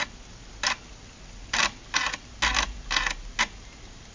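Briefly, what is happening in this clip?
Chinon FB-354 3.5-inch floppy drive, uncased, reading a boot disk: the head-positioning stepper clicks irregularly, sometimes in quick pairs or runs, as it steps the read head from track to track. The drive is working normally and loads the disk without errors.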